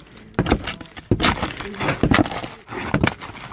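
A hammer knocking and scraping at old asphalt shingles on wooden roof boards, prying and tearing them up: sharp knocks in small clusters about once a second, with gritty scraping between.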